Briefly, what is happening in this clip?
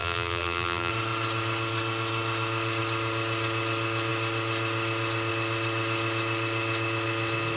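Electric vacuum pump of a Melasty milking machine running steadily as it milks a cow, a constant motor hum and whine.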